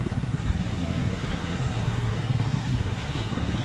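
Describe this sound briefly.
Husqvarna enduro dirt bike idling steadily while stopped, with a couple of small blips of the throttle.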